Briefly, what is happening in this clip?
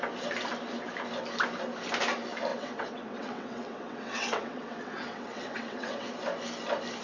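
A utensil stirring and scraping around a metal frying pan.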